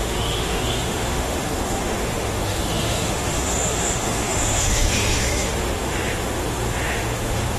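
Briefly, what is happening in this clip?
Woodland birdsong: small birds singing in short repeated phrases.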